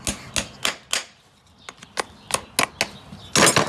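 Farrier's hammer driving a horseshoe nail through a steel shoe into the hoof wall: two runs of sharp metallic taps, about three a second, with a short pause between them. Near the end comes a brief, louder rush of noise.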